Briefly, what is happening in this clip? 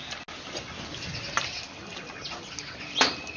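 Birds calling in the background.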